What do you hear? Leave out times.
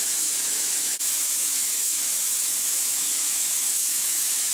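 Automotive paint spray gun hissing steadily with compressed air as a coat of colour is sprayed on.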